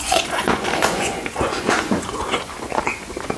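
A person chewing a mouthful of crispy, crunchy-battered pork ribs, with faint irregular crunches and bites.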